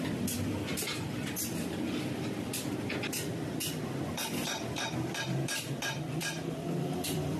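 Irregular sharp metal knocks and clinks, about twenty of them, coming faster in the second half, over a steady low hum.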